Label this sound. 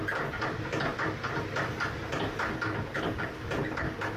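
honey extractor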